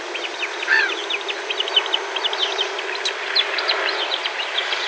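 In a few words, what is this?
bird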